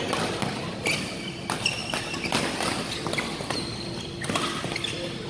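Badminton doubles rally: a string of sharp racket hits on the shuttlecock, with short squeaks of court shoes on the floor between the shots.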